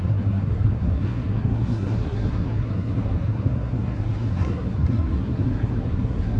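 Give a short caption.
Loud steady storm noise on board a ship: wind and heavy seas breaking over the bow.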